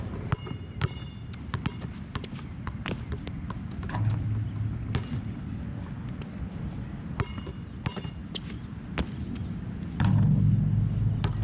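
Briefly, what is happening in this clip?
Nike Jordan Hyper Grip 4P rubber basketball bouncing again and again during shooting practice: sharp, irregularly spaced bounces over a steady low hum.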